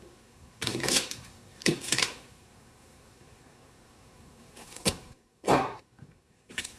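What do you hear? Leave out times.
Kitchen knife slicing purple asparagus and a yellow bell pepper on a wooden cutting board: crisp cuts and knocks of the blade on the board in irregular runs, with short pauses between them.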